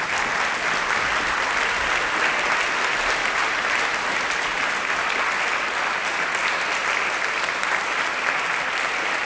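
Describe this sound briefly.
Audience applauding in a concert hall.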